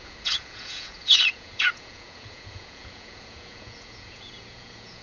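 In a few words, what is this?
animal calls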